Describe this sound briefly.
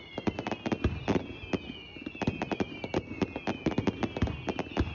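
Fireworks display.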